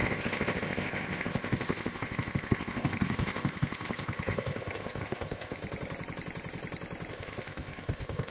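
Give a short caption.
Small engine running steadily with an even, rapid chugging, typical of the engine-driven pump that dewaters a pond.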